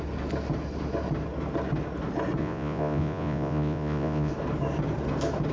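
Steady walking footsteps, about one and a half steps a second, over a low steady rumble.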